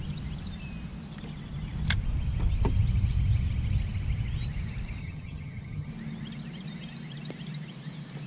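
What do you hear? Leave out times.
Wind rumbling on the microphone, rising and falling.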